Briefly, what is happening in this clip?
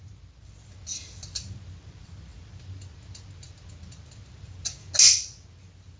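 Spring-loaded blade of a handmade Soviet automatic (flip-out) folding knife snapping into place with a sharp metallic click, three loud snaps.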